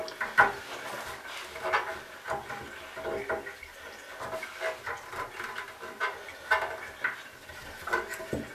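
Scattered light clicks, knocks and scrapes of a seal-removal tool and fingers working against the head of a Drayton TRV4 thermostatic radiator valve as the tool is pushed to clip onto the seal. The tool will not seat because verdigris fills the slots in the corroded seal.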